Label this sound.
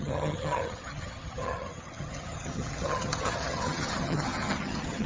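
dog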